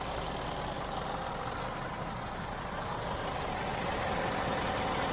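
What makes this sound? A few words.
truck engine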